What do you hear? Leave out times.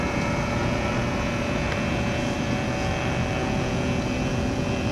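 Radio-controlled scale model of the Zlin Z-50 aerobatic plane flying overhead, its motor and propeller droning.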